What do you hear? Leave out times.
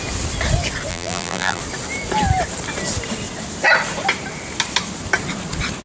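Golden retriever puppies scampering through grass.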